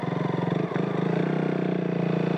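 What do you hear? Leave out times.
Motorcycle engine running at a steady pace while the bike is ridden, its rapid, even firing pulses clearly heard.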